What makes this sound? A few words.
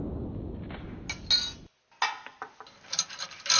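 metal clinking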